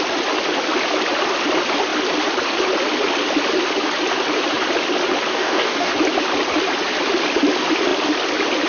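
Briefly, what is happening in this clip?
Stream water rushing steadily over rocks, ending with a sudden cut.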